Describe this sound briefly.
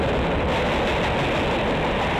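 CSX freight train's cars rolling past: a loud, steady noise of steel wheels running on the rails.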